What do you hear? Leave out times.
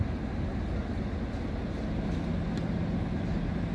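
Buses and other vehicles running with a steady low engine and traffic rumble.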